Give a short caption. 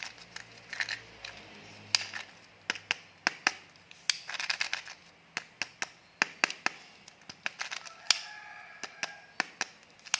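Hard plastic candy eggs and toy candy containers clicking and clacking against each other and against fingertips as hands pick through a heap and handle one egg.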